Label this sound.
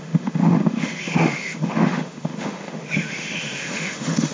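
fishing reel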